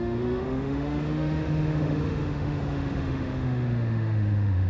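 Honda CB600F Hornet's inline-four engine with an SC-Project aftermarket exhaust, running at low revs as the bike rolls through traffic. The engine note rises gently for a second or two, then falls away as the rider backs off the throttle.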